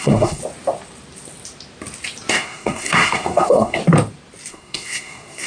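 A spoon stirring mayonnaise into raw meat and onion rings in a plastic bowl: irregular wet squelches and soft scrapes, busiest in the middle.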